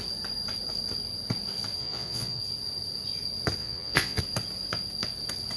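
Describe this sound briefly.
A steady, high-pitched insect drone, over which a football is kicked with bare feet.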